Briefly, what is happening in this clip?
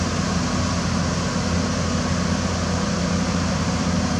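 Hyundai Robex 220-9SH crawler excavator's diesel engine running steadily as the machine crawls up steel ramps onto a truck bed.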